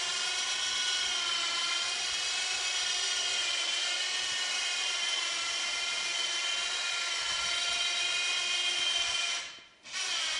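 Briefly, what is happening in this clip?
Electric motor of a 12-volt battery-powered, belt-driven airplane towbar whining steadily as it pushes a light aircraft along. The pitch wavers slightly with the load.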